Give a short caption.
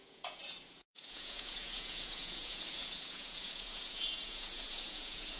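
Chicken wings deep-frying in hot oil.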